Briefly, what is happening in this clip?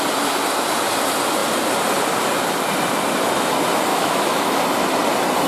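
Freight train of tank and covered wagons, hauled by an electric locomotive, passing close by.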